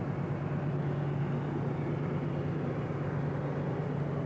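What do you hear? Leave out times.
Steady low engine drone with a constant hum that holds unchanged throughout.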